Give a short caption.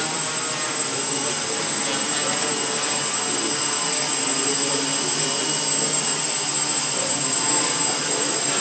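Small quadcopter hovering, its electric motors and propellers buzzing steadily in several even tones.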